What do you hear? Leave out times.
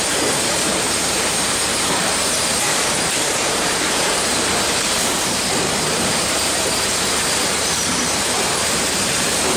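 Spooner industrial bread line running at its packing end, with conveyors and a crate loader moving bagged loaves into plastic crates: a loud, steady wash of machine noise with no distinct beats.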